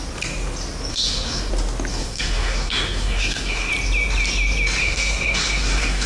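Scattered light clicks and mouth sounds of a man eating fruit pulled off toothpicks. About halfway through comes a rapid run of high chirps, about eight a second, lasting some two and a half seconds.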